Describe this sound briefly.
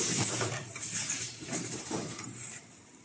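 Automatic cup-shaped mask headband welding machine cycling.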